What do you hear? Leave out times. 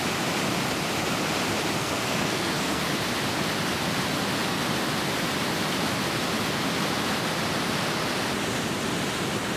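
Waterfall and whitewater rushing over rock: a steady, loud rush of water.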